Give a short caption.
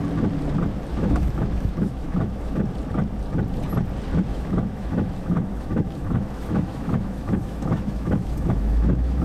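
Car engine running as it drives along a wet road through hurricane wind and rain, heard from inside the car, with heavy wind rumble and the patter of rain or spray throughout.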